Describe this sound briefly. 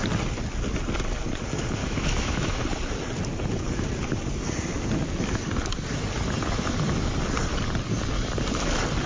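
Mountain bike riding fast down a dirt and gravel trail: wind buffeting the handlebar camera's microphone over the rumble of tyres and the rattle of the bike on the rough ground.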